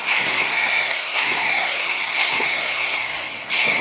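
Electric drill boring a hole through flat steel bar: a steady motor whir with a cutting squeal that drops in pitch about once a second as the bit bites.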